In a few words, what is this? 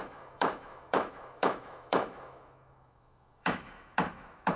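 hammer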